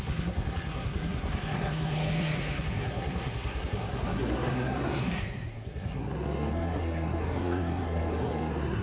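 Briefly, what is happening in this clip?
Polaris RZR side-by-side engine running close by.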